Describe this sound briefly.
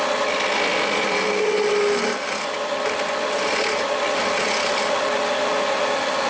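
Wood lathe running with a steady hum while a skew chisel cuts the spinning wooden blank, a rasping, shaving cut that swells and eases as the tool is worked along the piece.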